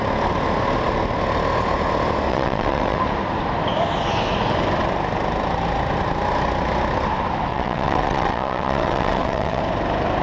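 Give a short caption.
Go-kart engine running hard, heard from on board, its pitch rising and falling as the kart accelerates and slows through the corners.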